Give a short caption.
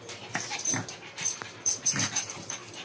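Pug puppy breathing hard in short, uneven puffs, worked up from chasing a laser pointer dot.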